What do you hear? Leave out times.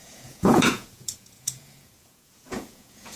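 Screws being driven into a metal hard-drive cage with a hand screwdriver: scattered small clicks and scrapes of metal on metal.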